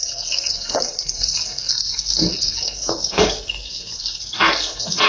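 Tomato paste sizzling and crackling in hot oil in a pan, with a few louder pops.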